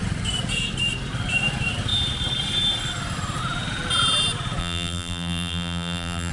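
Busy street traffic: motorcycle and scooter engines running close by in a steady low rumble, with short high-pitched beeps several times.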